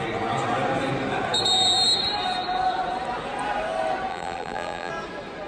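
Voices and chatter echoing in a large gymnasium. About one and a half seconds in, a short high-pitched signal sounds for about half a second as the wrestling bout is stopped.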